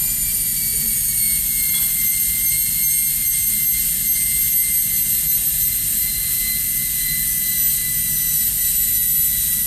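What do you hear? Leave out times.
High-speed dental handpiece with a 330 bur running and cutting a plastic typodont molar: a steady high whine over a hiss, its pitch sinking slowly as the bur smooths the walls and widens the isthmus of an amalgam cavity preparation.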